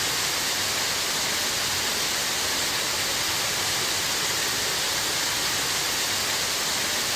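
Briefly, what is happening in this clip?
Water of a small waterfall cascading over boulders into a pool, a steady rushing.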